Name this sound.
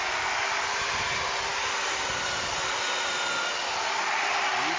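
power drill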